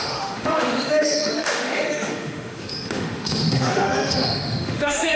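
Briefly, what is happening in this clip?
Basketball bouncing on a hardwood gym floor during play, with players' indistinct shouts and calls echoing in the large gym.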